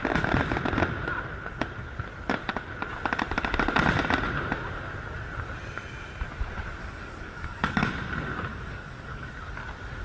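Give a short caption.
Fireworks display: aerial shells bursting overhead with sharp bangs and crackling.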